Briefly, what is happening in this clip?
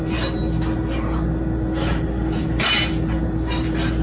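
A few sharp knocks and clinks of kitchen things being handled and set down.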